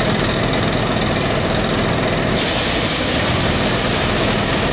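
Steady street noise with a low engine hum underneath; the hiss turns suddenly brighter about two and a half seconds in.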